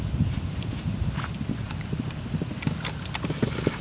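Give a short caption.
Hoofbeats of a horse cantering on grass turf.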